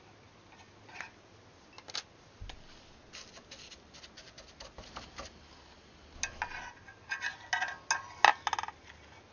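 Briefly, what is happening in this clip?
Scattered clicks, taps and short scraping sounds of a square copper tamagoyaki pan being handled while a thin egg sheet cooks in it and is lifted out.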